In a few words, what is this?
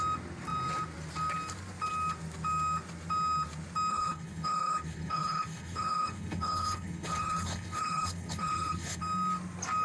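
backup alarm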